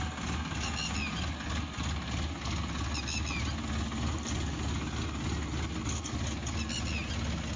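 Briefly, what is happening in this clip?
Tractor engine running steadily while pulling a seed drill through dry field soil. A few short high chirps come through now and then.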